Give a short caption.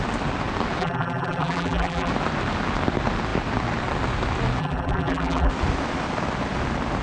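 Heavy rain falling steadily in a dense hiss.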